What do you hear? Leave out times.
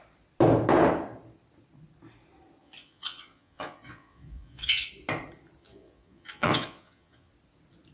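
A metal spoon clinking and scraping against a small glass bowl and serving cups as flan is spooned out, in short separate taps.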